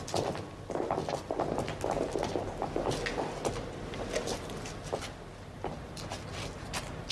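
Footsteps on a hard floor, a run of short, uneven clicks and knocks.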